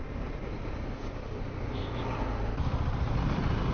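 Motorcycle engine running, heard through a helmet-mounted mic along with road and traffic noise; the rumble fills out and gets louder about three seconds in.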